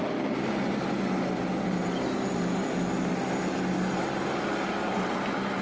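An engine running steadily: a constant drone with a low hum.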